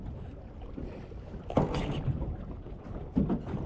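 Wind buffeting the microphone over water slapping against an aluminium boat's hull. There is a sharp knock a little under two seconds in, a second one just after, and a few lighter knocks near the end.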